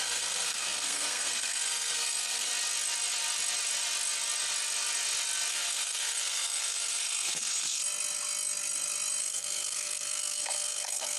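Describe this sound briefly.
Compressed air from a homemade air compressor built from an old refrigerator compressor, hissing steadily through the hose nozzle into an exercise ball as it inflates.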